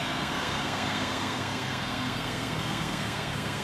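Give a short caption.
Steady jet engine noise of a SriLankan Airlines Airbus A330 on final approach, with a faint high engine whine, blended with road traffic noise.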